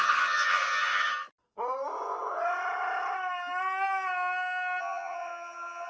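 A husky howling: one long howl of about four and a half seconds that slides up at the start, then holds steady with a slight waver before stopping. Before it, in the first second and a half, a short loud rasping sound.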